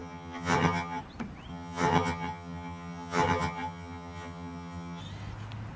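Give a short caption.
3W-55 two-stroke petrol engine of a giant-scale model Spitfire being hand-flipped by the propeller, firing in about nine short bursts that die away each time without catching. It is hard-starting after standing unused for a long while.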